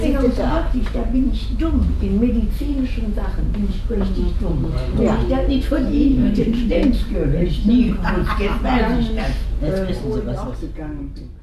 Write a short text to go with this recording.
conversations of older women in the afternoon, project: : resonanzen - neanderland - social ambiences/ listen to the people - in & outdoor nearfield recordings